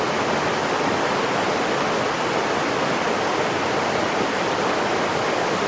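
Steady rush of water running over rocks into a river, even and unbroken throughout.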